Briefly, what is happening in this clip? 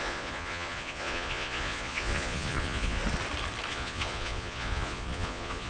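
Mountain-bike tyres rolling over a loose gravel track: a continuous crunching hiss peppered with small stone clicks and pings, over a low, uneven rumble.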